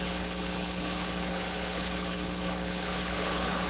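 Steady electrical mains hum: a low hum with a ladder of higher even tones above it, unchanging throughout.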